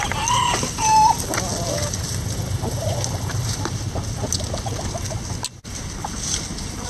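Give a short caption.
Free-range chickens clucking.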